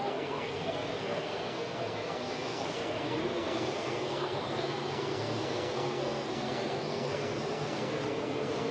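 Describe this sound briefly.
A field of dirt-track Modified Street race cars running at racing speed in a pack, a loud steady engine drone.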